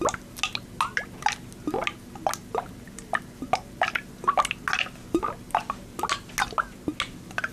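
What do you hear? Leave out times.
Plastic water bottle handled close to the microphone.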